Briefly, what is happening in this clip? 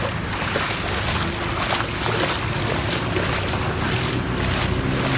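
Wading across a knee-deep flooded street: water sloshing and splashing with the steps over a steady rush of water, with wind rumbling on the microphone.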